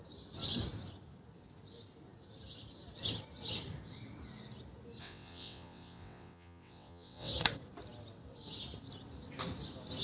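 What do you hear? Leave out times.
Civivi Spiny Dogfish folding knife flicked open and closed over and over: sharp metallic clicks and snaps as the 14C28N blade swings out, locks and is released and folded back, coming singly and in quick clusters, with a few much louder snaps among them.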